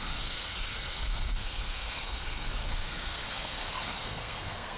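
GWR pannier tank steam locomotive and its coaches running past at close range: a steady rumbling roar that eases off after about three seconds.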